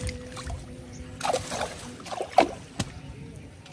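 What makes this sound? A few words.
rustling water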